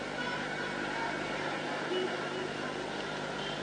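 A pause in a live recitation: steady hiss and hum from an old recording, with a faint murmur of voices from the listeners.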